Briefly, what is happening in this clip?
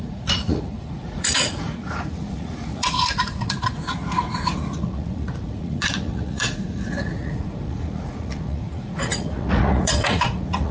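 Light metallic clicks, taps and rubbing from hand work on a lathe DRO scale's read-head bracket as it is squared up and adjusted with an Allen key.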